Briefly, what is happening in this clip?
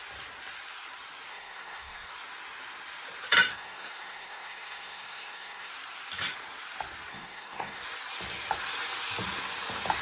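Food sizzling in a frying pan as it is stirred.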